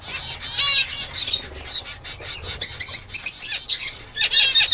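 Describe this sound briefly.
Zebra finches calling: a dense, continuous run of short, high-pitched chirps.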